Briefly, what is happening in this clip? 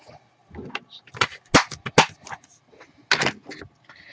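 A clear-mount stamp set in its plastic packaging being handled on a craft mat: crinkling and rustling of plastic sheets, with several sharp clicks and taps.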